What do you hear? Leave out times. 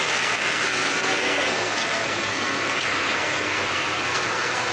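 Farm tractor's diesel engine running steadily as it pulls a trolley loaded with sugarcane, its note shifting a few times.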